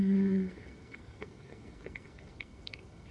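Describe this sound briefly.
A person chewing a mouthful of cherry pie close to the microphone: soft wet mouth clicks and smacks scattered throughout.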